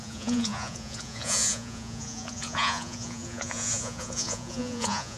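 Cooked river snails being picked from a metal wok and sucked out of their shells, with short clicks and brief slurps. Under them runs one long, steady whine that bends in pitch at its start and end.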